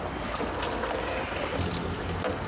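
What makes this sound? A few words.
hand tools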